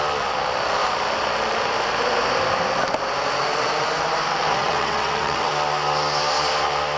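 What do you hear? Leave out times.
Minimoto's small engine revving as it is ridden hard, its pitch climbing and dropping again and again.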